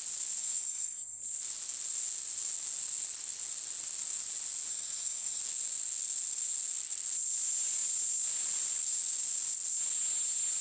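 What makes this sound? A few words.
hiss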